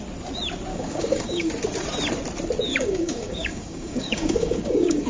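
Domestic pigeons cooing low and warbling while the flock feeds. Over the cooing, a short high peep that falls in pitch repeats about every three-quarters of a second. About five seconds in there is a brief, louder burst of high squeaky calls.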